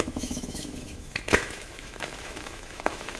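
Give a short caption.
Hands crushing and squeezing chunks of reformed gym chalk into powder: a crumbly, crunchy grinding with sharp cracks as pieces break.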